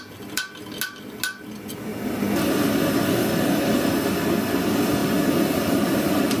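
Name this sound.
hammer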